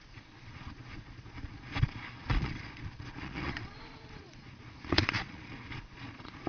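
Skis sliding and carving over snow with wind rushing on the microphone, broken by several sharp thumps, the loudest about two and five seconds in.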